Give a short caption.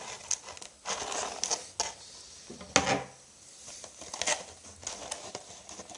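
Scissors cutting open a stiff clear plastic clamshell blister pack, the plastic crackling and crinkling as it is handled, with many sharp snips and clicks.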